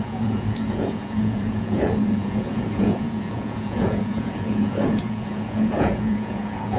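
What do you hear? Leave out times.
Meitetsu electric train car heard from inside, running at a steady speed.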